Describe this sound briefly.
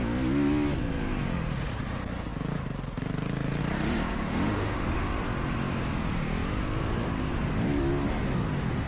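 Motocross dirt bike engine under hard riding, its pitch climbing and dropping again and again as the throttle is opened and shut through the laps, over a steady low rumble.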